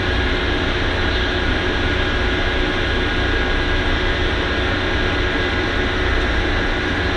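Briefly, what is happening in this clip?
Steady hiss with a low hum and a few faint steady tones, unchanging throughout: constant machine-like background noise.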